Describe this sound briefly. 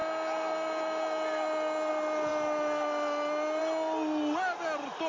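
Portuguese-language football commentator's drawn-out goal cry, "goool": a short falling shout.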